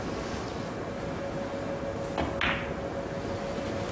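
Snooker cue tip striking the cue ball, then a fraction of a second later a sharper click as the cue ball hits the green, with a slight kick (a bad contact between the balls). Another ball click follows near the end.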